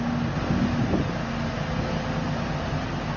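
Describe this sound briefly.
Volvo tracked excavator running steadily, with a humming tone that comes and goes as it works. Its demolition grab crunches and knocks through burnt brick and timber.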